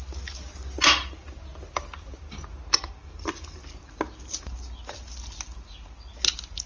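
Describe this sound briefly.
Scattered light clicks and knocks of a metal belt guard being handled and set against a coin-counting machine's metal housing.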